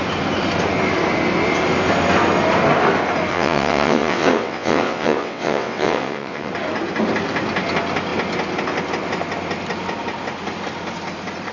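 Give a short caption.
Caterpillar 352F excavator with its C15 ACERT diesel working a pile of demolition rubble.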